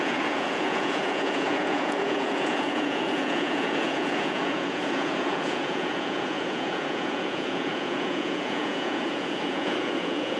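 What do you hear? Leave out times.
Madrid Metro Line 12 train heard from on board as it pulls away.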